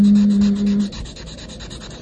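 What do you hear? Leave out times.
Black marker pen scratching across paper in quick strokes while a design is inked.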